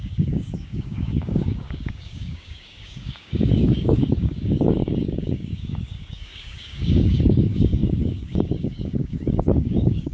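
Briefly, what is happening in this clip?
Outdoor farm ambience: birds calling in a steady high chatter, with loud low rumbling that comes and goes in three bursts.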